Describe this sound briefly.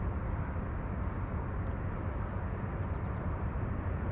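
Steady outdoor background rumble and hiss, with a few faint, sharp clicks scattered through it.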